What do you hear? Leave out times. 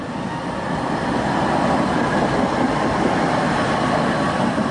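Coupled Tatra T3 tram set passing close by on its rails: wheels rolling over the track.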